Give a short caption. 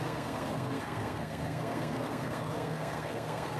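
Meat-processing machinery running with a steady, loud mechanical noise from an electric motor drive.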